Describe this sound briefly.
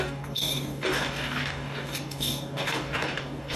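Uncooked jasmine rice being poured from a plastic bag into glass bowls: irregular rustles and rattles of dry grain and crinkling plastic, with light clinks of glass now and then.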